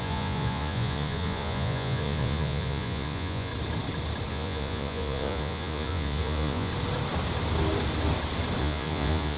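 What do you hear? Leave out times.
A diesel bus idling, a steady low rumble.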